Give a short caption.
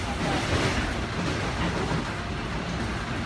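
Inside a Korail 3000-series electric train car in motion: a steady rumble of wheels and running gear with clickety-clack over the rail joints.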